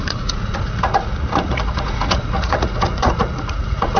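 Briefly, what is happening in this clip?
Irregular clicks, taps and knocks of hand tools and parts being handled during work on an air-conditioner's wiring, with a few louder knocks.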